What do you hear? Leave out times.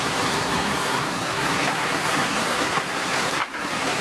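Road traffic and heavy construction machinery at a street works site: a steady engine drone under passing-car noise.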